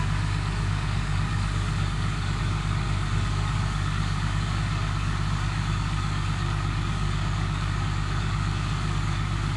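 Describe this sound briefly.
Heavy construction machine's diesel engine running steadily at an even speed, with no revving or change.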